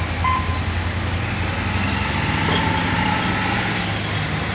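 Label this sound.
train horn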